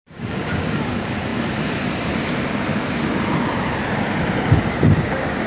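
Steady rushing of strong wind over the microphone, with two brief low thumps about four and a half seconds in.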